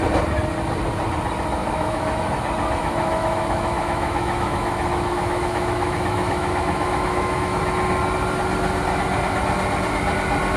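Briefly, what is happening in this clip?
Electric train running, heard from inside the driver's cab, with the traction motors whining and their tones climbing slowly in pitch as the train picks up speed out of the station, over a steady rumble of running noise.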